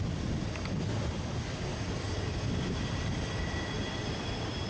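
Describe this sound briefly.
A train rolling past with its steel wheels squealing on the rails.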